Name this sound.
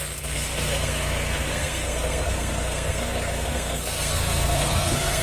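sawmill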